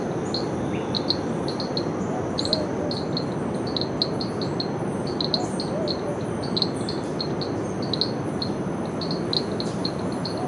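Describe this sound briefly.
Rushing water of a nearby river or waterfall.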